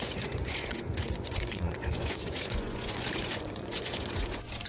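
Crinkly plastic instant-ramen packet being handled and squeezed, a dense, irregular crackling.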